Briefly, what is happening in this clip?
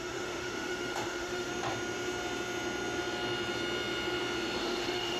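Hydraulic forging press running, its pump motor giving a steady hum.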